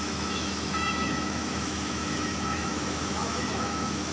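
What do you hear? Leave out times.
Large engine lathe running steadily with a heavy die workpiece turning in its chuck: a continuous machine drone with several steady tones.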